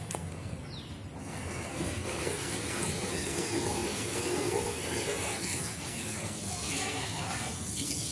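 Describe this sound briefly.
Steady hissing background noise.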